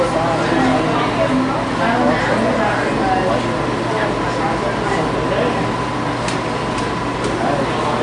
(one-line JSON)
{"title": "The Canadian Grilling Company, Mackintosh-Corry Hall, University Ave, Kingston, ON, Canada - The Canadian Grilling Company", "date": "2018-03-20 17:45:00", "description": "Please refer to the audio file for names of the location and the recordist. This soundscape recording is part of a project by members of Geography 101 at Queen’s University.", "latitude": "44.23", "longitude": "-76.50", "altitude": "92", "timezone": "America/Toronto"}